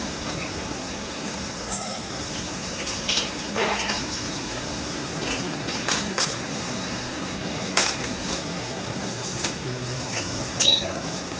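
Caged canaries giving a few short chirps and calls, one a quick rattling call about 3.5 s in and a falling chirp near the end, with a few sharp clicks in between, over a steady background hum of traffic.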